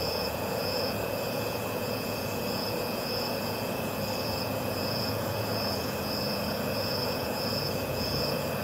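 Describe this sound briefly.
Crickets chirping faintly outdoors at night.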